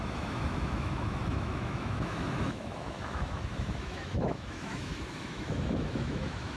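Steady rush of heavy surf breaking over rocks, mixed with wind buffeting the microphone. A short, louder arched sound comes near four and a half seconds in.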